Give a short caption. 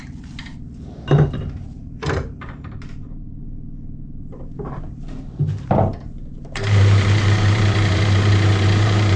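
Benchtop wood lathe running with a steady motor hum while a skew chisel cuts the spinning wood.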